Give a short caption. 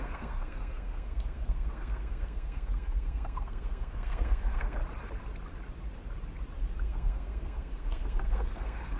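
Kayak paddle strokes in calm river water.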